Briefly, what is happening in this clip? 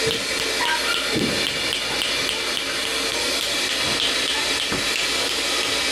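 A steady hiss throughout.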